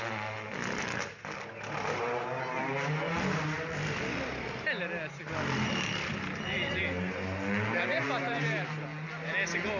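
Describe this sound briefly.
A rally car's engine revs up and down again and again as it drives a tight stage, its pitch rising and falling through the gears.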